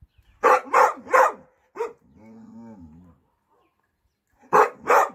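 American Staffordshire terrier barking in two bursts: three sharp barks about half a second in and a fourth soon after, a quieter drawn-out whine, then three more barks near the end. It is shut in its kennel and hungry, protesting before its feed.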